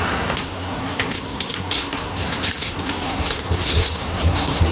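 Foil wrapper of a Hershey's Kiss crinkling as it is picked open by hand: a run of irregular, crisp crackles.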